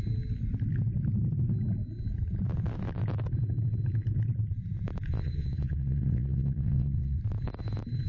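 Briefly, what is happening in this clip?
Underwater sound picked up by a camera in a waterproof housing: a steady, loud low rumble of water.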